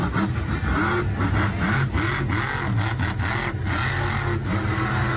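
Grave Digger monster truck's supercharged V8 revving up and down over and over as the truck drives and turns on the dirt.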